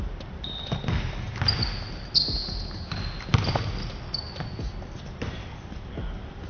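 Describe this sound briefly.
A basketball dribbled on a hardwood gym floor in one-on-one play, with repeated sharp bounces. Sneakers squeak briefly on the court several times.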